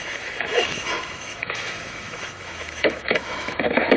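Clicks and knocks from a push lawn mower being handled with its engine off: a click right at the start and two sharp knocks about three seconds in, as the grass catcher at the rear is gripped and fitted, with faint scuffing between them.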